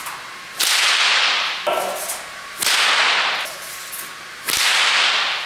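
Bullwhip cracking three times, about two seconds apart: sharp cracks as the tip breaks the sound barrier, each one trailing off over most of a second.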